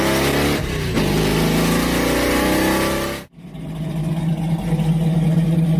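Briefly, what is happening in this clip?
A 496 big-block Chevy V8 in a 1969 Camaro, revved up and down several times. After a sudden cut it settles into a steady idle through the car's old mufflers.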